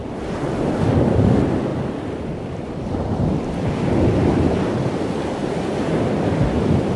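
Sea surf: waves washing in, the noise swelling and fading every couple of seconds.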